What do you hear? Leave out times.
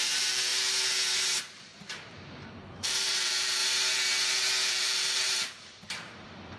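CNC plasma torch arc firing over a steel sheet in a series of about seven bursts.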